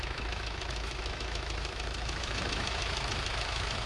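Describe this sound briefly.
1963 McCormick International B414's 2.5-litre four-cylinder diesel engine running steadily as the tractor pulls a mounted two-furrow plough.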